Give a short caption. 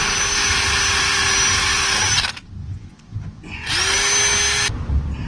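Cordless drill spinning a cleaning attachment against the face of a van's wheel hub, scouring it clean.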